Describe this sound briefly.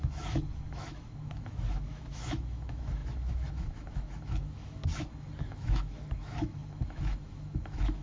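Short, irregular rubbing strokes of a rubber eraser over cardstock, lifting oozed glue from the edge of a paper pocket.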